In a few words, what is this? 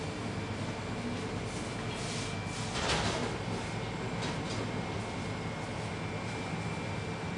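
machinery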